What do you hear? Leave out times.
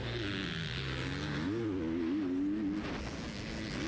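GasGas 250 motocross bike's engine under hard riding, its pitch repeatedly climbing and dropping as the rider accelerates, shifts and backs off through the turns.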